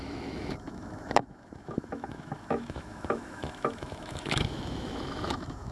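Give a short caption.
Helicopter flying overhead, a steady low rumble, with irregular sharp clicks and knocks on top.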